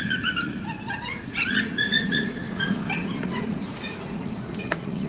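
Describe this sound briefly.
Animal calls.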